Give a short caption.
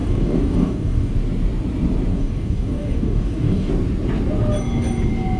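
Train running on rails with a loud, steady rumble.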